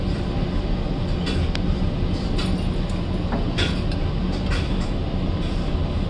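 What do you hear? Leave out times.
Scattered clicks and rattles of a washing machine's sheet-metal and plastic control-board tray being handled and its wire connectors worked, over a steady low machinery hum.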